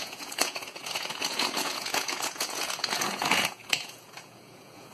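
Clear plastic packaging crinkling and crackling as it is handled and opened by hand, with many small sharp clicks; it dies down about three and a half seconds in.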